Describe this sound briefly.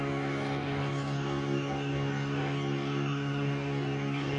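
Speedboat's outboard motor running steadily at cruising speed, with water rushing along the hull.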